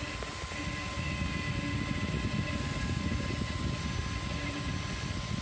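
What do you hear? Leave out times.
Cetus3D desktop 3D printer running mid-print: its stepper motors whine in several steady tones that break off and start again as the print head changes moves.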